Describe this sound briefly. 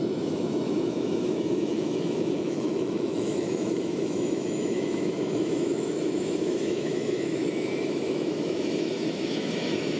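Jakadofsky Pro 6000 model gas turbine of a large-scale RC Aérospatiale Gazelle helicopter running up on the ground, with the main rotor turning. It is a steady rushing hum under a high turbine whine.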